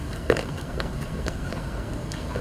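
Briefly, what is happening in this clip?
Close mouth sounds of a child chewing lechon (roast pork) by hand, with a few sharp crunches.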